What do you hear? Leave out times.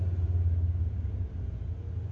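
Mercedes-Benz OM-924 LA four-cylinder inline diesel of an OF-1721L BlueTec 5 city bus, heard from on board while the bus is under way: a deep, steady engine drone that rises and falls with the throttle, dropping briefly a few times.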